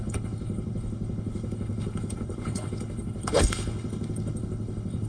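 A single sharp knock about three and a half seconds in as a fishing rod is snatched from its holder on a bamboo raft to strike a bite, over a steady low drone.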